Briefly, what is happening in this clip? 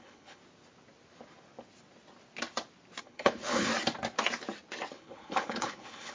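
Sheets of cardstock being handled and slid across a desk and onto a sliding-blade paper trimmer, which cuts a strip off a sheet: a few short bursts of paper rustling and plastic clicks.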